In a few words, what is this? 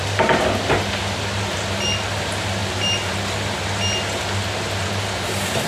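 kitchen appliance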